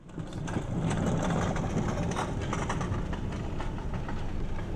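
A vehicle engine running with street noise, starting suddenly just after the beginning: a steady low rumble with scattered clicks and knocks on top.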